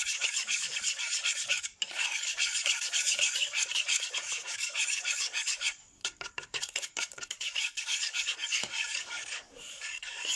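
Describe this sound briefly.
A whisk scraping rapidly round a plastic 2-litre measuring pitcher, stirring thick financier batter.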